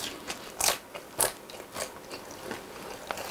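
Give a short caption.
A person chewing crispy fried food with a full mouth, close to the microphone: steady chewing with many sharp crunches at irregular intervals and a few louder bursts.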